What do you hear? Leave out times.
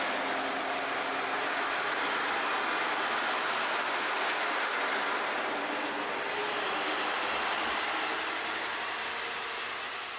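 KiHa 37 diesel railcar, two cars, pulling away under power: the engine and running gear loud as the cars pass close by.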